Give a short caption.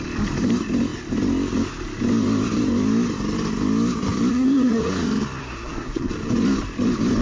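Yamaha 250 two-stroke dirt bike engine revving up and down as it is ridden along a trail.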